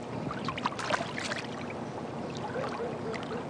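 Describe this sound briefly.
Swimming-pool water lapping and splashing, with irregular small splashes.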